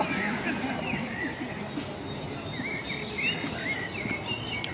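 Several songbirds chirping and singing over a steady outdoor background hush. The sound cuts off abruptly near the end.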